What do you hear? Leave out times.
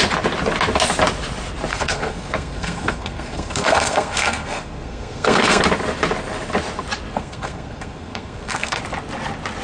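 Tropical substrate being scooped and tipped into a small plastic tub: scratchy, crackly rustling in several irregular bursts.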